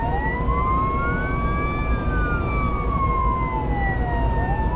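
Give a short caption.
Fire engine siren on wail, two tones rising and falling slowly out of step with each other, heard from inside the cab over steady engine and road rumble while the truck runs to a call.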